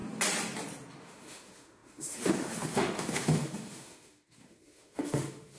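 Hand tools being set down and handled on a metal workbench: a series of knocks and clatters, one about half a second in, a cluster between two and a half and three and a half seconds in, and one more near the end.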